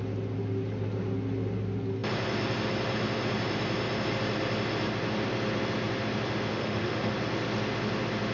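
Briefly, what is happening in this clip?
John Deere combine harvester's diesel engine running steadily, first as a muffled hum heard inside the cab.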